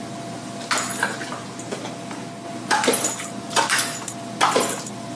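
Siberian husky making a few short, faint sounds, spaced about a second apart.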